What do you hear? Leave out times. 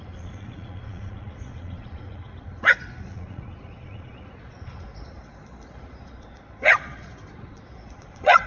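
A dog barking four short, sharp times.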